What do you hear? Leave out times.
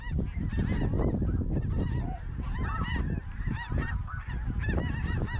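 A large flock of snow geese calling constantly overhead, a dense clamour of many overlapping honks.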